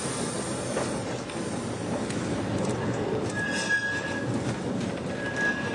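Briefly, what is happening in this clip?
Vintage tram running along the track with a steady rumble.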